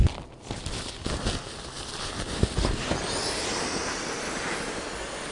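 A nylon pump sack rustling as it is clipped onto an inflatable sleeping pad and opened to catch air, with a few handling thumps. From about two and a half seconds in, a steady hiss.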